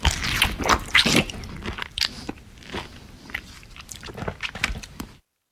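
Land snail eating cucumber, its radula rasping the flesh in loud, wet smacking and crunching clicks. The clicks are dense for the first second and a half, come sparser after, and cut off suddenly about five and a half seconds in.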